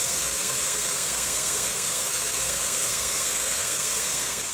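Small waterfall pouring into a rock pool: a steady rushing hiss of falling water that fades out near the end.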